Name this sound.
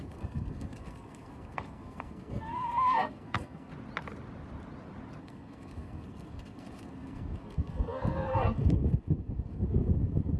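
goat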